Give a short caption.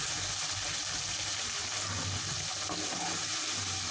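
Onion, tomato and cashew masala sizzling in a hot non-stick kadhai as a spatula scrapes it out of the pan.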